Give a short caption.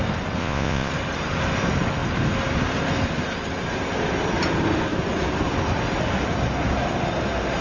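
Hydraulic crawler excavator running under load as it digs and loads soil into a dump truck. The diesel engine and hydraulics keep a steady, loud drone with a high whine held throughout.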